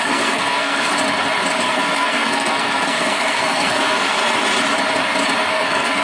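Homemade wood lathe running steadily while a hand-held chisel cuts along a spinning wooden spindle, a continuous even hiss of wood being shaved over the motor's whir.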